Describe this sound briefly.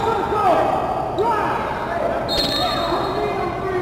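Basketball bouncing on a hardwood gym floor during play, echoing in a large gymnasium.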